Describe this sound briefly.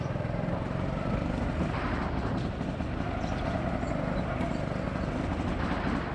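Rental go-kart's motor running under throttle, heard from the driver's seat, its pitch rising and falling as the kart speeds up on the straights and slows for the corners.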